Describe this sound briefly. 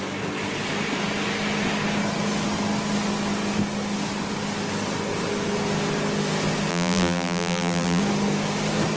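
A boat's engine running steadily, a constant hum with no change in speed.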